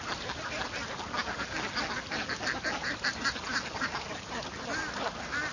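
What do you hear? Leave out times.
A large flock of domestic ducks quacking, many calls overlapping in a continuous chatter.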